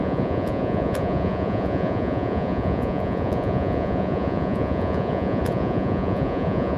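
Steady outdoor ambient rushing noise, even in level and mostly low in pitch, with a few faint, scattered high ticks.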